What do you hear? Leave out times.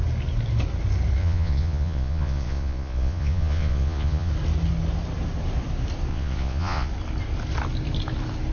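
Steady low rumble of Ford Bronco SUV engines running at low speed.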